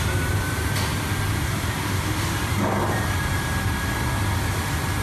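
Steady low hum of a commercial kitchen's extraction hood, with two brief clatters, one just after the start and one about two and a half seconds in.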